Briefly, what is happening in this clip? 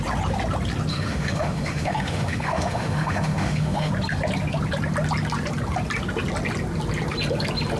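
Water from a small pond filter trickling and dripping steadily into a turtle pool: a continuous patter of small drips, faint, with a low hum underneath.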